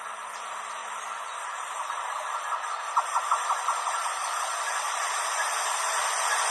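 Express train behind an electric locomotive approaching along the rails: a steady rushing noise that grows louder as it nears, with a short run of light clicks about three seconds in and again near the end.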